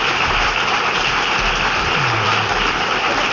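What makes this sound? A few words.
applause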